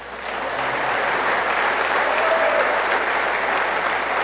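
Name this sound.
applause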